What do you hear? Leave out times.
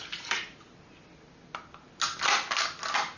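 Tokyo Marui H&K USP gas-blowback airsoft pistol firing, each shot a sharp pop with the slide's snap.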